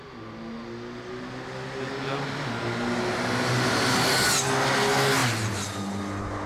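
Agni X01 electric racing motorcycle passing at speed: its whine and the rush of wind and tyres build up, are loudest about four and a half seconds in, and the pitch drops as it goes by.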